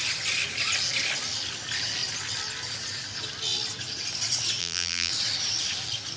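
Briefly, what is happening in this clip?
Continuous chatter of many birds chirping and squawking, over a low steady hum.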